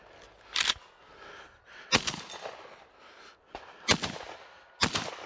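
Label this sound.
shotgun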